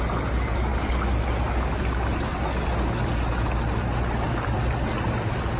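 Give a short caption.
Small rocky creek trickling and flowing steadily, with a low rumble underneath.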